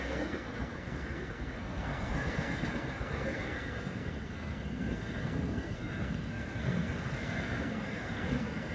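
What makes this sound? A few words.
freight train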